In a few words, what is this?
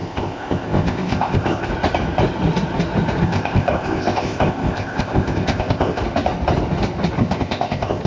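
train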